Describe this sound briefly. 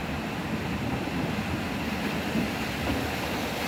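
Jeep Wrangler Unlimited driving through a long stone railway tunnel toward the listener, its engine and tyre noise growing steadily louder.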